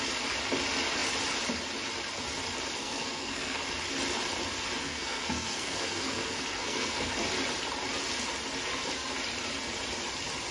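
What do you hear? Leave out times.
Large aluminium stockpot of broth and onions boiling on the stove.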